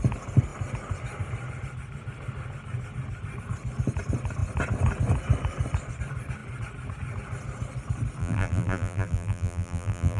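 Knife blade of an Ontario Rat 2 in D2 steel stroked back and forth on a sharpening stone, a long run of quick, soft, even rasping strokes. The second side of the edge is being sharpened to raise a burr.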